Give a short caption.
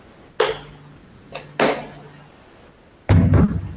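A few sharp knocks.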